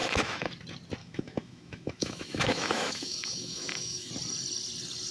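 Clicks and rustles of a fidget spinner being handled. From about three seconds in, the spinner gives a faint steady whir as it spins on a fingertip.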